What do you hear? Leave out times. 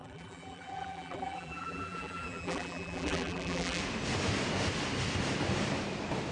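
Alstom R160A-2 subway train pulling out of the station. Its propulsion sends out a few steady tones that step up in pitch as it starts to accelerate.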